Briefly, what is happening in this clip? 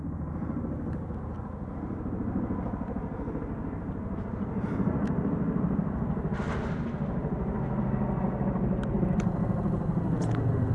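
Boeing CH-47 Chinook tandem-rotor helicopter flying overhead, its rotors beating in a rapid low chop that grows steadily louder as it comes closer.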